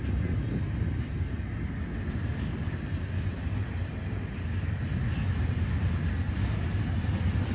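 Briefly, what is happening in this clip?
Double-stack container freight train rolling past close by.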